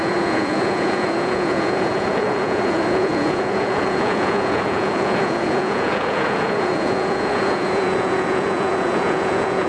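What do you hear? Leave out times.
RC plane's motor and propeller running in flight, recorded by the camera on board, under a heavy rush of wind. The drone holds a steady pitch that wavers a little as the throttle and airspeed change.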